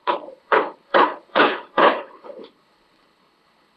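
Hammering on wood: five quick blows a little under half a second apart, each louder than the last.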